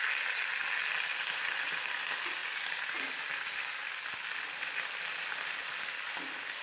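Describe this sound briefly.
Tempering in a steel kadai: mustard seeds and garlic crackling in hot oil.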